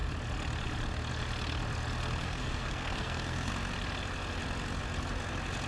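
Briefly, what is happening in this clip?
Vintage Fordson tractor engine running steadily under load as it pulls a mounted plough through the soil.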